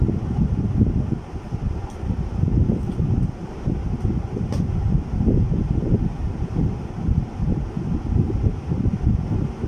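Low, unsteady rumble of moving air buffeting the microphone, as from a room fan, with a few faint ticks.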